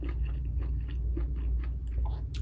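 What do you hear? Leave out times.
Close-miked chewing and crunching of food, with many short wet mouth clicks and crackles, over a steady low hum.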